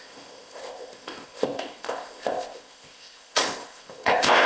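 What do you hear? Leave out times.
Chef's knife cutting through the hard rind of an acorn squash.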